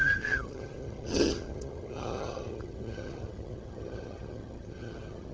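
A falconer's recall whistle to his goshawk: one short, steady high whistled note that wavers slightly and drops at the end. About a second later comes a short, sharp exhale close to the microphone.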